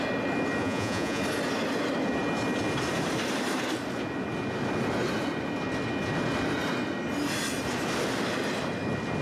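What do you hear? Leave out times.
Freight train of double-stack intermodal well cars and autorack cars passing at close range: a steady loud rumble of steel wheels on rail, with repeated clickety-clack over the rail joints and a steady high squeal from the wheels.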